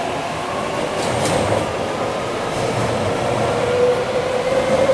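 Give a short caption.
Taipei Metro C381 train heard from inside the car, its traction motors and inverter whining as the train picks up speed. Several whine tones climb steadily in pitch over running rumble that grows slowly louder.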